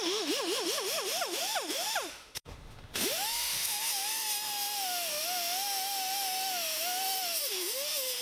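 Pneumatic die grinder with a small abrasive disc working a metal bracket. It is first blipped in a quick series of rising whines, then after a short break about two and a half seconds in it is held on in a steady high whine over a hiss of air. Its pitch sags and wavers as the disc is pressed into the metal, the tool slowing for lack of air pressure.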